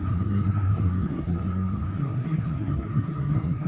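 Steady engine and tyre rumble heard inside a car's cabin while driving on a snow-covered road, with a faint steady high whine above it.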